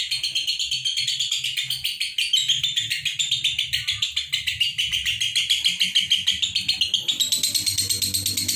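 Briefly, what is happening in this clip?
Caged lovebirds calling in a long, unbroken run of rapid, high, shrill chirps with no pause between them. This is the nonstop 'konslet' call prized by lovebird keepers.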